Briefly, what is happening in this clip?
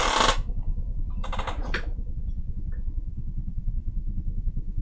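Steady low rumble of background noise.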